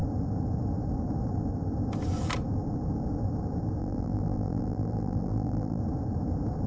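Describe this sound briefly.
Steady, deep rumble of storm seas and wind.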